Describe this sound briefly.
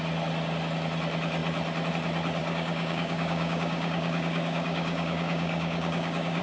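Sawmill machinery running steadily with a constant low hum and a dense hiss.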